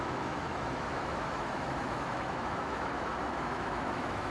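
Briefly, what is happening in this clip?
Steady outdoor traffic noise, with vehicle engines running and passing and the low engine hum swelling at times.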